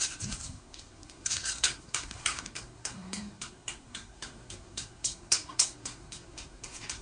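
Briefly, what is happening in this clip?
Plastic seasoning sachet crinkling in the hands as it is squeezed and emptied over a pot.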